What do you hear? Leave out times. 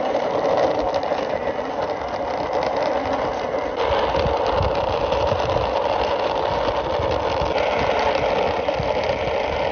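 Plastic toy double-decker bus pushed by hand along a rough concrete wall top, its wheels rolling and grinding in a steady rattling noise.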